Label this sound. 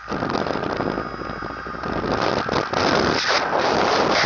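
wind noise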